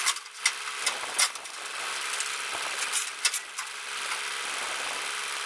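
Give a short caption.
Chain links clinking and metal clanking in many irregular sharp knocks, over a steady hum.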